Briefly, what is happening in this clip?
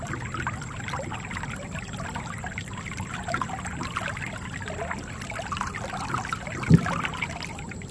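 A tractor engine running steadily, slowly getting quieter.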